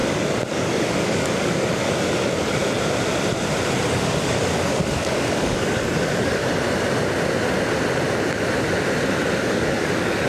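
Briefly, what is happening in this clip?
Barron Falls in full flood: a torrent of floodwater pouring over rocks and down the falls, a loud, steady rush.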